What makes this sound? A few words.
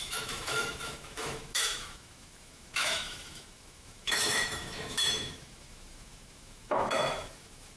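dishes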